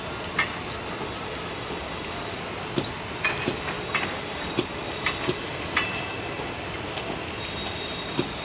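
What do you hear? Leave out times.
Indian Railways passenger coaches rolling past at low speed, their wheels clacking irregularly over rail joints above a steady rumble.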